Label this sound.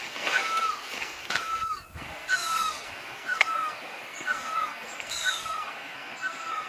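animal call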